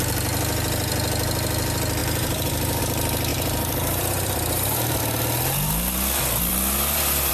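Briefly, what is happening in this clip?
Onan CCK air-cooled two-cylinder engine running on a prototype downdraft-carburetor fuel-system upgrade, idling steadily.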